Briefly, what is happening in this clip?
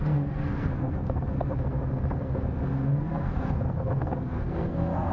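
The BMW 335i's turbocharged N55 inline-six, running a stage 2 tune, pulls along the road.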